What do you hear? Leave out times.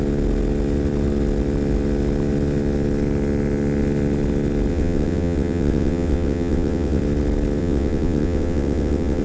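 A 2024 Freedom Fighter 200 EFI motorcycle's engine, with its exhaust baffle removed, running hard at a steady high speed in sixth gear, its pitch holding constant, under wind buffeting the microphone.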